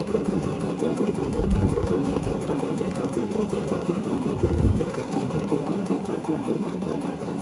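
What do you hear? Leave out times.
Bernina domestic sewing machine running steadily, free-motion stitching ruler work along a spiral quilting template.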